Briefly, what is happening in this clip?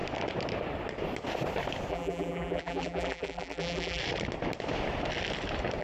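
Many fireworks and firecrackers going off at once: a dense, unbroken crackle of bangs with no pauses.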